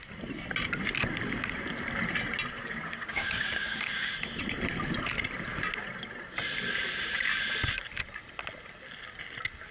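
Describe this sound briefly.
Scuba regulator breathing heard underwater.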